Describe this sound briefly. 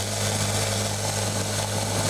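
Electric motor of a belt grinder switched on, spinning up to a steady hum with a continuous hiss from the running belt.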